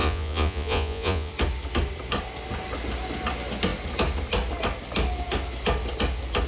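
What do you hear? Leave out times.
Hydraulic shop press running.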